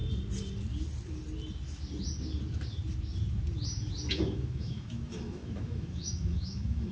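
Birds chirping: short, high, falling notes, often two in quick succession, repeated every second or two over a low steady background hum, with a few faint clicks.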